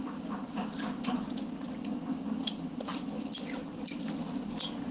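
A child chewing food with her mouth near the microphone: faint wet mouth clicks and smacks, a few sharper ones a little past halfway and near the end, over a low steady hum.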